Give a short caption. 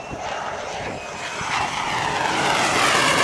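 Jet engine of an F-35 fighter, a single Pratt & Whitney F135, coming in on approach and passing close.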